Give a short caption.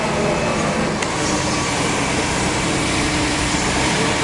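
Construction machinery engine running steadily.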